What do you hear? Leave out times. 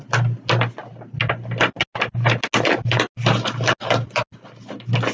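Paper rustling and crinkling as a manila envelope is handled and opened and the papers inside are pulled out, in short irregular bursts.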